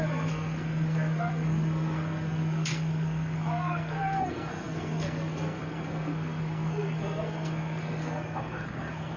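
Steady low machine hum, with distant voices over it and a sharp click about two and a half seconds in.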